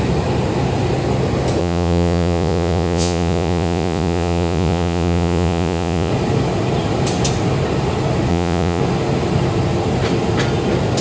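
Passenger train running with a steady low drone, with a few scattered sharp clicks over it.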